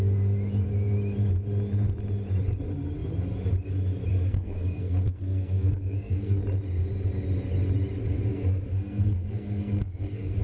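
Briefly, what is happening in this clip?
Yamaha FX HO WaveRunner's four-stroke engine and jet drive running at cruising speed, a steady low drone with a hiss of wind and spray over it. The level dips briefly several times.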